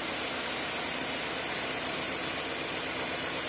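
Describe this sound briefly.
Band sawmill running with a steady, loud machine drone and no breaks.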